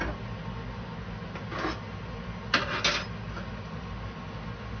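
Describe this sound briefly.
Steady low hum, broken by a few short clinks and knocks.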